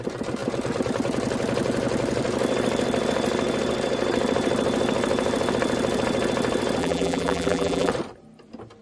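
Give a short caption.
Embroidery machine stitching out a design.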